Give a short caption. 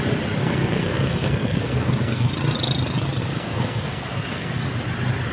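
Road traffic.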